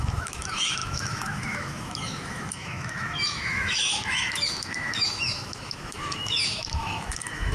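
Birds chirping and chattering in quick, overlapping calls, with many small sharp clicks from the feeding birds and squirrels.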